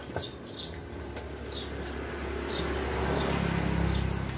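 A steady machine hum that swells to its loudest a little past the middle and then eases slightly. Short high bird chirps come about once a second over it.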